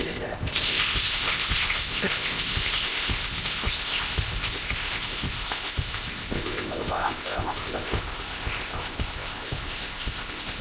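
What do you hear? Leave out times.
Hot oil sizzling hard in a nonstick kadai as seeds and chopped green vegetables fry, with a spatula stirring and scraping.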